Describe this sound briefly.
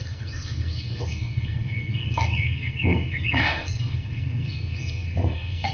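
Birds chirping faintly over a steady low hum.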